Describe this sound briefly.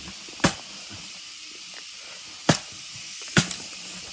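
Mouth sounds of someone eating sticky rice by hand close to the microphone.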